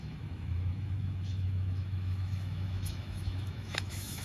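A low, steady rumble that fades after about three seconds, and near the end a page of a hardcover picture book being turned with a short papery click.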